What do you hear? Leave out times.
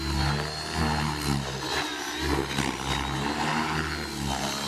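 Align T-Rex 600E electric RC helicopter in aerobatic flight: the motor's whine and the rotor blades rise and fall in pitch continually as the heli swoops and climbs.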